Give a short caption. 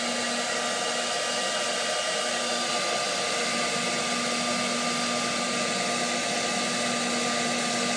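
Handheld hair dryer running steadily, blowing hot air into an iced-up freezer-to-refrigerator air vent to thaw it. A low hum under the rush of air comes and goes.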